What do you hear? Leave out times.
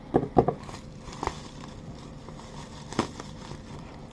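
Bubble-wrap and plastic packaging crinkling and crackling as it is handled and pulled open from around a fishing lure.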